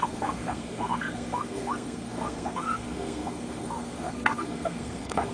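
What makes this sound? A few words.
guinea pig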